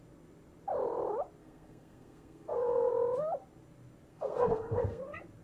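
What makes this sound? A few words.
cat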